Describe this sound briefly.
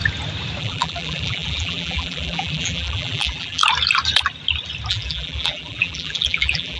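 Water dripping and splashing as a hand scoops wet sand and gravel out of a shallow stream.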